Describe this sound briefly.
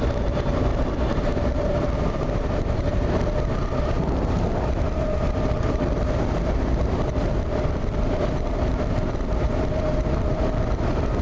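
Subway train running steadily on surface track, heard from inside the front cab: a continuous low rumble of wheels on rails with a held whine that drifts slightly in pitch.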